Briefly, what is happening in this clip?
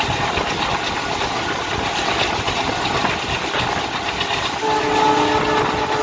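Continuous running noise of a moving passenger train heard from inside its luggage van with the door open: wheels on the rails and the van rattling.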